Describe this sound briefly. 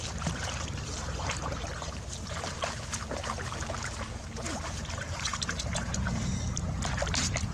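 Shallow muddy paddy water splashing and sloshing in many small, irregular bursts as hands grope through it for fish, over a steady low rumble.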